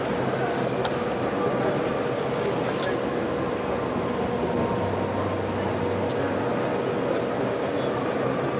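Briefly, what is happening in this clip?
Steady background chatter of many voices blending together, with a faint steady hum underneath.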